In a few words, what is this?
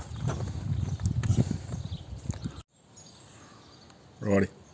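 footsteps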